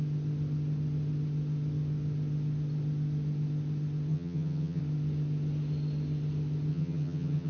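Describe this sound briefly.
A steady low hum that holds one pitch throughout.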